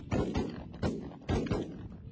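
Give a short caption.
A volley from several hunters' shotguns.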